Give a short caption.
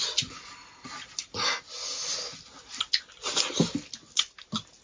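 Close-miked eating of rice and pork curry by hand: wet chewing and frequent lip smacks.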